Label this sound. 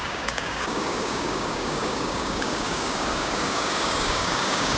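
stream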